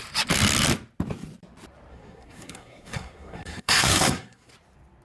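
Cordless impact driver running in two short bursts, each about half a second, driving screws through a steel hinge into a pine board.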